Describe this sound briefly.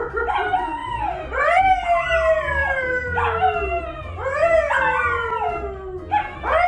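Two dogs, a yellow Labrador and a curly-coated brown dog, howling together with a man howling along.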